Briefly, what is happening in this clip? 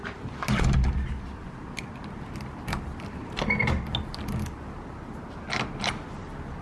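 A door's deadbolt thumb turn and knob latch being worked by hand: a series of metallic clicks and clunks.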